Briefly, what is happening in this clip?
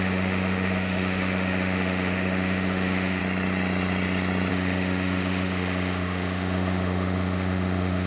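Big diesel engine of a giant articulated four-wheel-drive tractor pulling a wide tillage implement, running with a loud, steady low drone under load.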